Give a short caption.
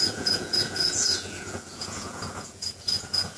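Cricket chirping.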